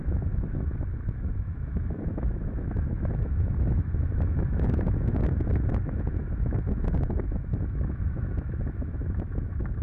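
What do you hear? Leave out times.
Wind rushing over a microphone mounted on a hang glider in flight: a loud, low rumbling rush.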